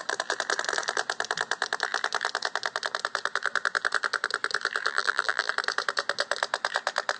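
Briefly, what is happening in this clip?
Sperm whale echolocation clicks picked up by a hydrophone: a rapid, continuous train of sharp clicks from several whales overlapping, with a faint steady hum underneath.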